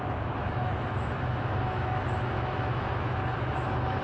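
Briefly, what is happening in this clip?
Union Pacific diesel freight locomotive approaching slowly, its engine rumbling low with a thin whine that rises slightly in pitch. It grows gradually louder as it nears.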